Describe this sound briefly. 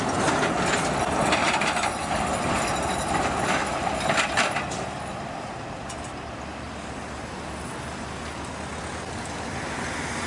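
E1 tram passing close by: loud rumble of its wheels on the rails.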